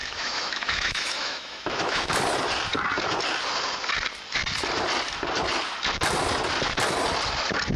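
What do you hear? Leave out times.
Shotgun fired repeatedly, heard close up from the shooter's position, in quick strings of several shots with short breaks between the strings.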